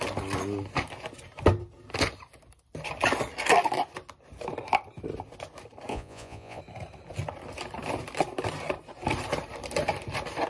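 Irregular rustling, clicks and knocks of a cardboard tackle box and its paper cards being rummaged through, close to the microphone.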